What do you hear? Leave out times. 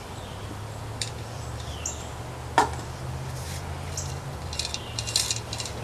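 Hands handling a spray-paint can and a freshly painted plastic radio cabinet: scattered clicks and light knocks.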